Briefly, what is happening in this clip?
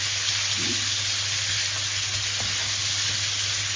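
Pieces of lamb sizzling steadily as they brown in oil in a frying pan. A wooden spatula stirs them, knocking and scraping against the pan now and then.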